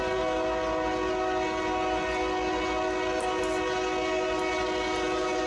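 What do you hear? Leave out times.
Union Pacific SD70ACe locomotive No. 4141's multi-note air horn blowing a chord as the train approaches a grade crossing: one short blast.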